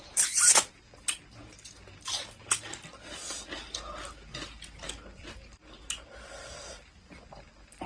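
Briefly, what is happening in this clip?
Close-miked eating sounds of two people eating with their hands: chewing, lip smacks and finger-sucking, with many small scattered clicks.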